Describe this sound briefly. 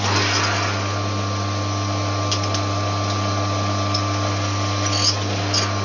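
Small metal lathe running with a steady motor hum, with a few short metallic scrapes and clicks as a threaded steel bolt in the chuck is worked.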